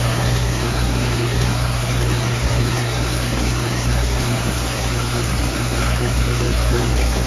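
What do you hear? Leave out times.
Saltwater aquarium's water circulation: a steady sound of flowing, trickling water over a low, even pump hum.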